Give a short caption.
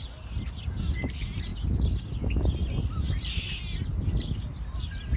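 A flock of dark songbirds perched in a bare tree, calling in a varied mix of chirps, whistles and squawks.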